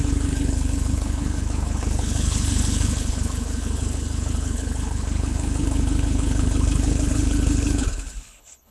forklift running for a short time then shutting it off